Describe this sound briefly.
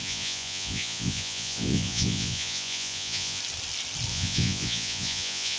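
Steady rain falling on rock and grass: a continuous hiss flecked with the ticks of single drops.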